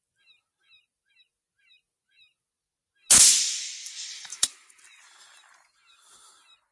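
A rifle shot about three seconds in, its report rolling away over the next couple of seconds, with two sharp knocks soon after it. Before the shot a short high chirping call repeats about twice a second; it stops at the shot and starts again near the end.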